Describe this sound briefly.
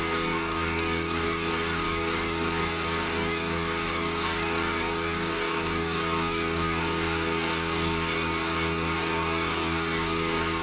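Kolb Firestar II ultralight's pusher engine running steadily at cruise power in flight, heard from the cockpit, with an unchanging pitch.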